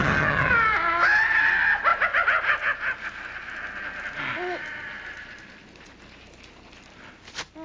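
A low explosion rumble dies away in the first second, with wavering, falling high cries or tones over it that keep going for a couple of seconds and then fade. After that it is faint, with a brief call-like tone about halfway and a sharp click near the end.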